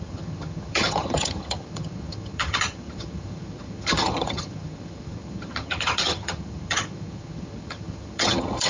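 Brushless motors moving a 3D-printed robot neck through push rods, heard as seven or so short, quiet bursts of motor noise and light clicking, one for each move of the head, the loudest near the end. This is the low running noise of brushless motors, much quieter than brushed servos.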